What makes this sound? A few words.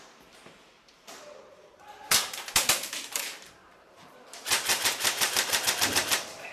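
airsoft gun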